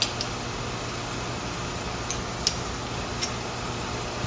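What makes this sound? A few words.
carburetor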